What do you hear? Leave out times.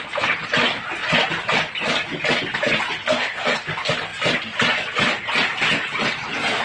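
Pigs eating wet feed from a tyre trough: rapid, continuous wet chomping and slurping.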